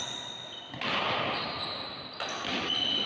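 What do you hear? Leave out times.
Badminton rally.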